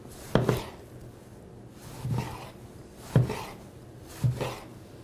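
A chef's knife slicing a tomato into rounds on a cutting board: about five separate faint strokes, each ending with the blade meeting the board.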